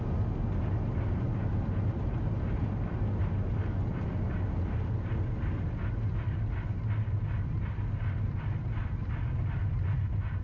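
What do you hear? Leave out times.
Flight-deck noise of an Embraer 175 rolling along a wet runway in heavy rain: a steady rumble and hiss, with rain and windshield wipers working on the windscreen.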